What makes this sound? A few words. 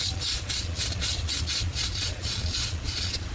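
scraping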